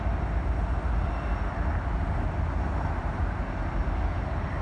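Steady low rumble of a distant diesel-hauled freight train in a rail yard.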